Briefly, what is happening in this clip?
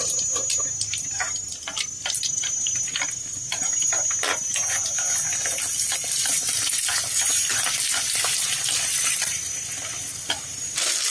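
Prawn crackers deep-frying in a wok of hot oil, sizzling, with chopsticks clicking and knocking against the wok as the crackers are turned and lifted out.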